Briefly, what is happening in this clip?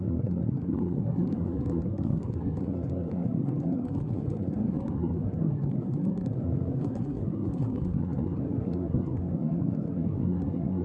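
A car driving at a steady pace, heard from inside the cabin: a steady engine hum over road noise.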